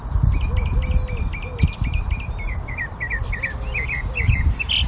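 Small wild birds chirping in the background: quick runs of short, high chirps and trills, several notes a second, over a low outdoor rumble.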